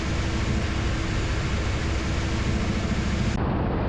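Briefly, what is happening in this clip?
Ka-52 attack helicopter's turbine engines and coaxial rotors running, in several clips joined by abrupt cuts.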